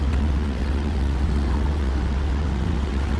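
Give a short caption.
Steady low outdoor rumble.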